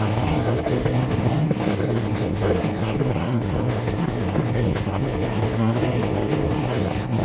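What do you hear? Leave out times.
Passenger train running on the rails, its wheels clattering over the track joints, heard from on board.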